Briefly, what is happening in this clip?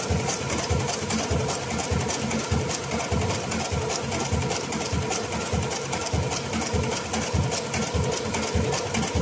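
HighTex 204-370PRO heavy-thread decorative-stitch sewing machine running steadily, sewing a thick decorative seam through folded upholstery material with a rapid, even run of needle strokes.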